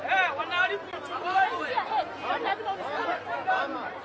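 Voices talking over one another: the speech of a street scuffle, with no other sound standing out.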